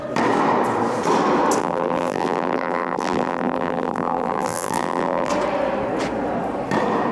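A tennis rally on an indoor court: a series of about six sharp racket hits and ball bounces a second or two apart, each followed by an echo in the hall.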